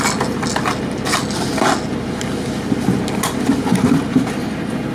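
Clear plastic lure packages clicking and clacking as they are handled and set down by a cardboard shipping box: a handful of sharp clicks, the loudest a little under two seconds in.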